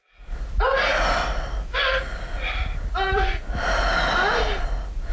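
A woman's breathy moans and gasps of pleasure, one after another, following a brief moment of dead silence near the start.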